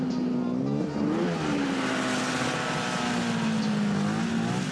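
A snowmobile engine running steadily. It revs up and drops back once a little over half a second in, followed by a rushing noise for a couple of seconds.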